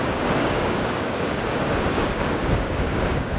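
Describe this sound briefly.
Heavy ocean surf, waves about ten feet tall breaking and churning over shoreline rocks in a steady rush.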